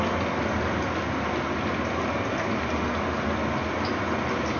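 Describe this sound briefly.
Batter-coated chicken pieces sizzling steadily in hot oil over a low flame.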